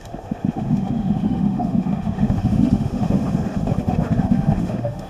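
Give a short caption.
Scuba breathing heard underwater.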